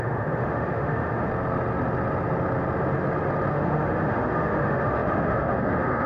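Muffled running of a BMW F 900 R's parallel-twin engine under way, mixed with wind and road noise, growing a little louder near the end as the bike gathers speed.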